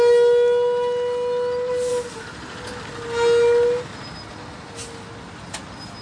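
Bus horn blowing: one long steady blast at a single pitch that ends about two seconds in, then a second blast of about a second a little later. Traffic noise from the crawling jam lies underneath.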